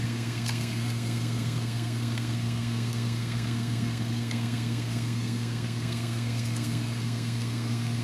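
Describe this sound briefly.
Steady low machine hum, like a fan or air-conditioning unit running, with a few faint clicks of small metal parts being handled.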